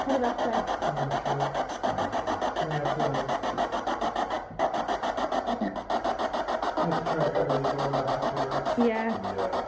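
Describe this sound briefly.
Spirit box sweeping through radio stations, played through effects pedals and a Danelectro Honeytone mini amp: a fast, choppy stream of static and clipped fragments of voices.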